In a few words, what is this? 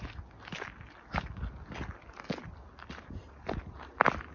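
footsteps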